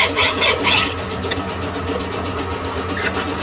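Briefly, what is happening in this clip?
Rapid, rhythmic rasping strokes of a tool working metal, over a steady machine hum.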